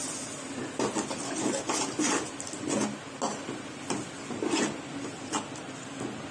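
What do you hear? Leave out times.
Spatula stirring jaggery lumps in water in an aluminium kadai: irregular scrapes and clinks of the spatula against the pan.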